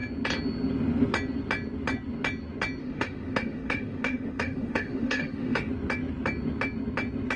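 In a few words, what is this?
hammer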